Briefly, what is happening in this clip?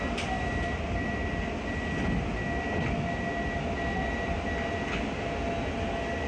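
Toei 10-000 series electric train running, heard from inside the driver's cab.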